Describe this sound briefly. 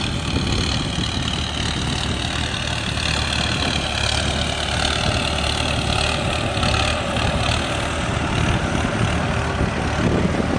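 Kubota M6040 tractor's diesel engine running steadily as it works in mud.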